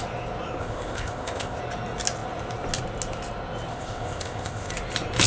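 Scattered small clicks and rustles of a foil trading-card pack being handled, then a louder crinkling as the foil wrapper is pulled open near the end.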